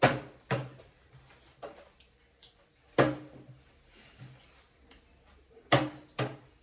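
Plastic water bottle tossed and landing on a table: several sharp knocks as it hits and bounces, the loudest about two and a half seconds in and a quick run of three near the end.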